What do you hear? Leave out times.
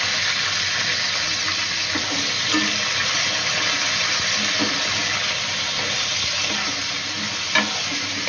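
Onions and spices frying in hot oil in an aluminium pot, with a steady sizzle.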